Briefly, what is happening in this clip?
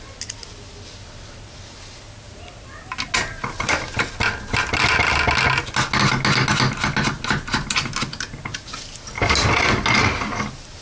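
Small screwdriver driving the bolts that secure the mBot Ranger's main control board to its metal chassis.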